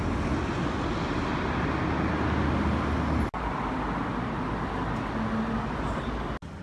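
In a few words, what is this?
road traffic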